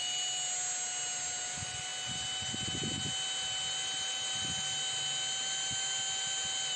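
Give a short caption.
Bare brushed DC motor of a Bosch GSR 12-2 cordless screwdriver running unloaded at high speed off its trigger switch, a steady high whine. It is a bench test for overheating and sparking, which the motor passes in good working order.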